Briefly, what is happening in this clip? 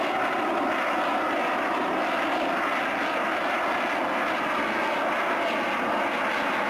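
F-16 fighter's single Pratt & Whitney F100 turbofan jet engine heard from the ground as the jet flies by overhead: a loud, continuous rushing jet noise with faint tones slowly sinking in pitch.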